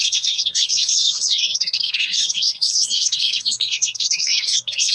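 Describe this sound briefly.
A group of small finches singing and twittering together: a dense, continuous high chatter of many overlapping songs, trills and chirps, with no pause.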